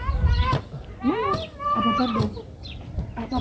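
Two drawn-out vocal calls, the first rising in pitch and the second rising and then falling, followed by short, choppy voice sounds near the end.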